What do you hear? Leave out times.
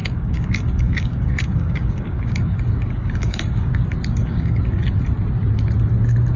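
A dog chewing a raw chicken leg quarter, with scattered sharp crunches as its teeth work through the bone and gristle, clustered in runs. A steady low hum underneath.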